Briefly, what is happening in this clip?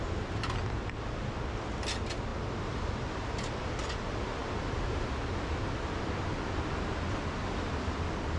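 Steady rush of river water.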